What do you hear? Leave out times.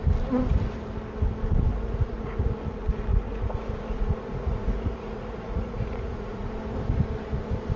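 Honeybees from a newly hived swarm buzzing at the entrance of a nuc box, a steady hum.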